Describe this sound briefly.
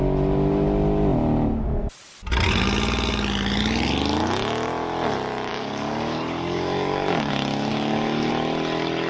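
Mercedes-AMG G63 twin-turbo V8 through a full Quicksilver exhaust, pulling hard: the revs climb again and again with a drop at each gear change.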